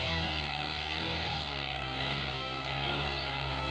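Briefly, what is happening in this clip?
Belarus tractor's diesel engine labouring under heavy load, pulling a loaded sugarcane trolley, with black smoke from the exhaust. The revs rise and fall repeatedly, and the sound drops out briefly a few times.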